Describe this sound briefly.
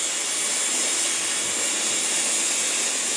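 Mini indoor toy helicopter's small electric motor and spinning rotor, whirring with a high steady whine and a rush of air as it is held over the grill to fan glowing charcoal briquettes.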